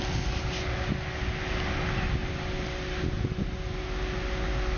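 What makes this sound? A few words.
truck engine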